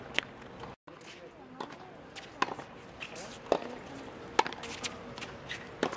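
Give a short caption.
Tennis balls struck by racket strings and bouncing on a hard court.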